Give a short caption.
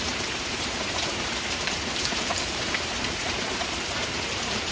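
Heavy rain falling steadily, a dense patter of individual drops over an even hiss.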